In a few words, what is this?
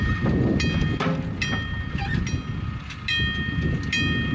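crossing bell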